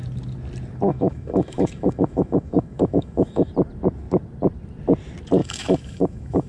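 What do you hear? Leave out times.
Sea robin croaking while being held and unhooked.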